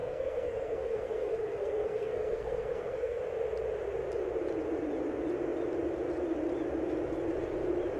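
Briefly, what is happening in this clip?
A steady rushing noise, slowly rising and falling in pitch, over a low rumble.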